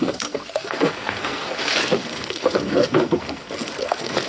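Water slapping and splashing against the side of a small fishing boat, with short irregular knocks.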